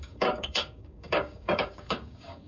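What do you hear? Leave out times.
White plastic front panel pieces of a General Electric dryer knocking and clicking as they are handled and pressed into their seat: a dozen or so irregular sharp knocks.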